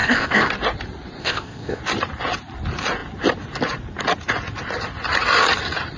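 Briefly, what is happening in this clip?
Gloved hands scraping and rubbing a gutted trout on snow, making irregular short scrapes.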